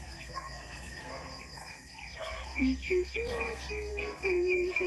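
Night insects chirping outdoors: a steady run of short, high chirps, about four a second. A low steady hum lies beneath them.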